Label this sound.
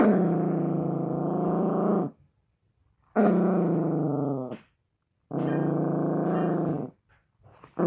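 dog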